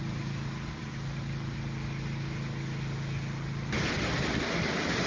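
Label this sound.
wind noise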